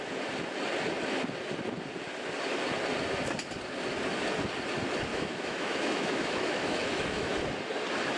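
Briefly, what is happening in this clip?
Heritage steam train running on the line, a loud continuous noise.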